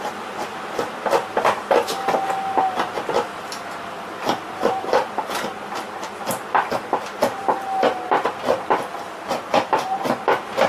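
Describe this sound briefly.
Two-handled fleshing knife scraping fat and flesh off a beaver hide stretched over a fleshing beam.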